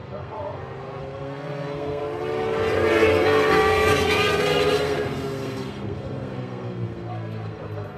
Donington Park Circuit, Derby, United Kingdom - British Motorcycle Grand Prix ... MotoGP ... FP3 ...
British Motorcycle Grand Prix ... MotoGP ... FP3 ... commentary ... Donington ... one point stereo mic to minidisk ...
August 2005